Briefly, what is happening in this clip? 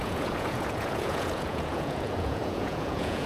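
Creek water rushing over rocks in shallow rapids.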